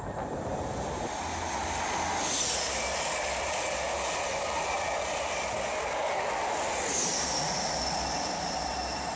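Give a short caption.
High-speed trains passing at speed: a loud, continuous rush of wheels on rail and air.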